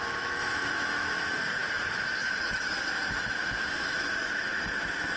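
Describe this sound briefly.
Go-kart running at racing speed on an indoor track, heard from on board: a loud, steady high-pitched whine over motor and tyre noise.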